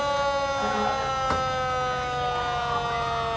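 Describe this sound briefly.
Fire engine siren sounding: wailing up in pitch.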